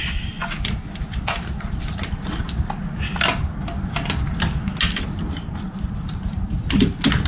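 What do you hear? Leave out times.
Irregular clicks and taps of fuel injectors and the fuel rail being handled and fitted into place by hand.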